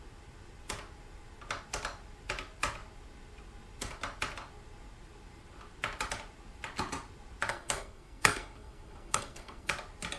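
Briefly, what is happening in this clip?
Typing on a Kaypro II computer keyboard: keystrokes in short irregular runs of clicks with pauses between.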